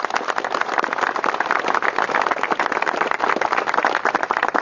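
Audience applauding: many quick, overlapping hand claps.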